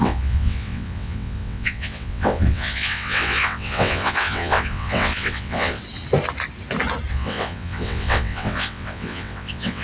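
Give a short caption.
Someone chewing and crunching a crunchy snack close to the microphone, with irregular clicks and low thumps from the phone being carried while walking.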